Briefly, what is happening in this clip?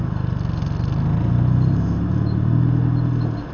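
Car engine and road noise heard inside the cabin while driving, the engine note rising and falling as the car speeds up and slows down, with a few small clicks and rattles.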